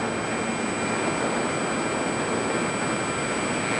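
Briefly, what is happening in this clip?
Electric motor and propeller of a Volantex Phoenix 1600 motor glider running under power, a steady whine with high tones over a rush of air.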